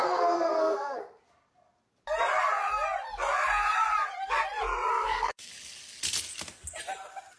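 Dog howling in two drawn-out cries that rise and fall in pitch, a short one and then a longer one of about three seconds, followed by a few soft knocks.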